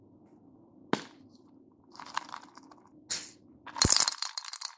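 A green grape-shaped plastic candy bottle: a sharp click about a second in as it is opened, then crackly rattling as small white tablet candies are shaken out. They clatter into a glass bowl, loudest just after four seconds in.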